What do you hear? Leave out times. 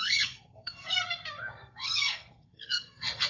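Rose-ringed (ringneck) parakeet calling.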